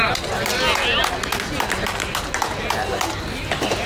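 Players' and spectators' voices calling out at a baseball game, then a run of sharp claps between about one and a half and three seconds in.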